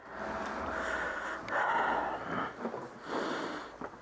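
A person breathing heavily, three noisy breaths about a second apart.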